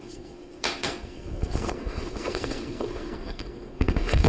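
Handling noise from a hand-held phone: a sharp click about a second in, faint rubbing and rustling, then several loud thumps and knocks near the end as it is moved about.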